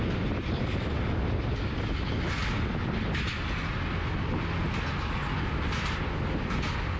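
Yamaha Fascino scooter riding across a suspension bridge's slatted metal deck: a loud, steady rumble of the engine and tyres, with the deck clattering and rattling under the wheels every second or so.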